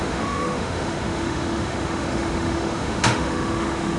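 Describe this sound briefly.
Full-automatic hydraulic horizontal hay baler running.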